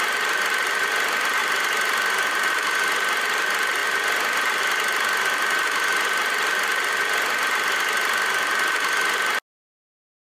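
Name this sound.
static noise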